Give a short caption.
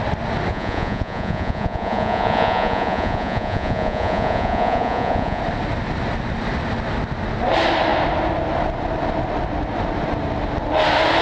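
Maserati GranTurismo MC Stradale's 4.7-litre V8 through an aftermarket Fi valved exhaust with catless pipes and an X-pipe, accelerating hard in a road tunnel: the revs climb and drop several times, with short sharp cracks at several points, echoing off the tunnel walls.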